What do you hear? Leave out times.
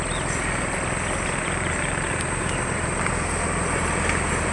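Isuzu 4HL1 four-cylinder common-rail diesel engine of a light truck running steadily as the truck approaches, growing slowly louder. The engine keeps running on a test drive after a repair for its habit of stalling.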